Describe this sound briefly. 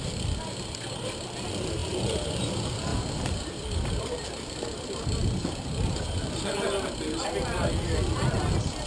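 Wind buffeting the microphone of a handlebar-mounted camera on a moving bicycle: a low rumble that swells and drops in gusts.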